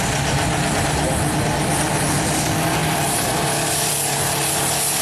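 Compact diesel pulling tractor's engine running steadily under load at the start of a pull, with a rushing noise building from about halfway through.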